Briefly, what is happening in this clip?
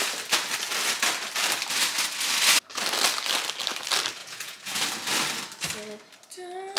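Plastic grocery bags and food packaging rustling and crinkling, with knocks of items being handled and set down, as groceries are unpacked and put away in a refrigerator.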